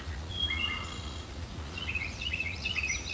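Several songbirds calling in woodland: a few short whistled notes about half a second in, then a quickly repeated chirping phrase in the second half, over a low steady rumble.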